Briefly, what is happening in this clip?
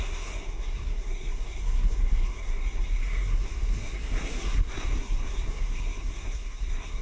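Flyboard water jets blasting spray down onto the sea, a steady rush with heavy wind buffeting on the microphone.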